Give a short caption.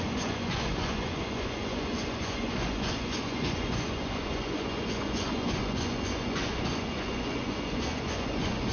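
Container wagons of a long freight train rolling past, the wheels clicking over rail joints.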